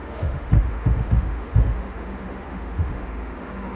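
Dull low thuds of computer keyboard keys being typed, about five quick ones in the first two seconds and one more about three seconds in, over a steady low hum.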